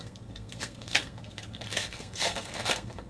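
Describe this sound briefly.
A foil trading-card pack being torn open.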